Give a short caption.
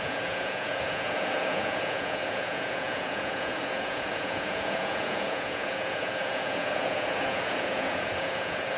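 Pressure washer running steadily, its jet of water spraying the finned coil of a window air conditioner to clean it, a constant hiss with a steady machine hum under it.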